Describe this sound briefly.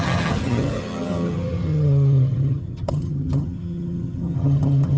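A 9th-gen Honda Civic Si's 2.4-litre K24 four-cylinder, breathing through an aftermarket downpipe and cat-back exhaust, is revved in place.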